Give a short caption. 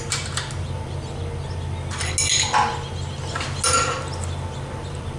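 Light metallic clicks and clinks of steel wrenches working a tappet and its adjusting screw on a Willys F-134 Hurricane engine while the exhaust valve lash is set with a feeler gauge.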